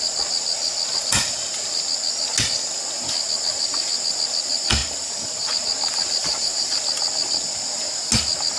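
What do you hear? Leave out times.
Insects chirping in a steady, fast-pulsing high trill.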